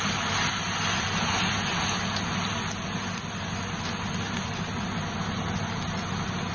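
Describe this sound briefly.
Tempura-battered cup yakisoba noodles deep-frying in a shallow pan of hot oil: a steady loud sizzle with scattered sharp pops and crackles.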